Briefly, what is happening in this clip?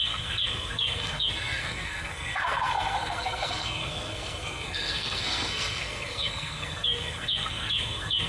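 Wild turkey gobbling in spring woods, with other birds singing around it: two runs of four or five quick falling whistles stand out as the loudest calls.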